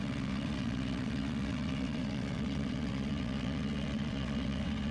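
Honda K-series four-cylinder engine in a Subaru idling steadily, heard from beneath the car on the lift.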